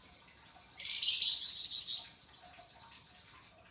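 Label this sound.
songbird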